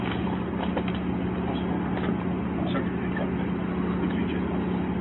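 A steady low hum over a constant background noise, with a few faint clicks.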